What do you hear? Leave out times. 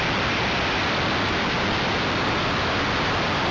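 Loud, steady rushing noise from a Multiplex Funjet Ultra radio-controlled model jet in flight, picked up by a small camera strapped to the airframe. The motor, propeller and wind on the microphone merge into one constant, overloaded hiss with no clear pitch.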